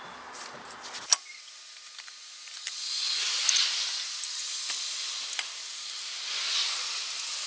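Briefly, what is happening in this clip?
A car wheel being hung on its hub and the lug nuts threaded on by hand: scattered sharp metal clicks and clinks over a steady hiss.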